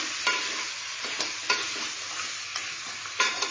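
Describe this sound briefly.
Raw chicken pieces sizzling in hot oil in an aluminium pot.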